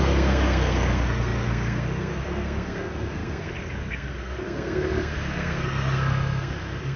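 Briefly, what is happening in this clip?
Motor scooters passing close by on a narrow street.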